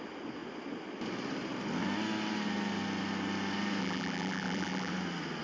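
A small petrol engine starts up about one and a half seconds in and runs at a steady high speed, its pitch dropping slightly near the end.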